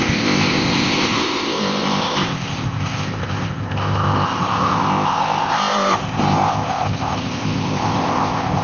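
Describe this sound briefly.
Several compact demolition-derby cars' engines revving hard at once, pitches rising and falling, with repeated sharp crunching impacts as the cars ram into each other.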